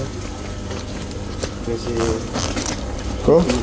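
Indistinct voices in conversation over a low steady hum, with one short loud vocal sound about three and a half seconds in.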